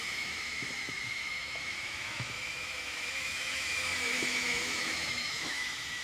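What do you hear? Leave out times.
MJX F647 micro RC helicopter in flight: its small electric motor and single rotor give a steady high whine over a hiss.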